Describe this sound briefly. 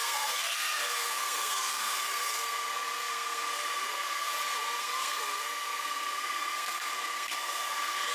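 Gas welding torch flame hissing steadily, with a few faint ticks.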